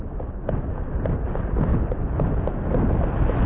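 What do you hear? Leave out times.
Wind rumbling and buffeting on an action camera's microphone.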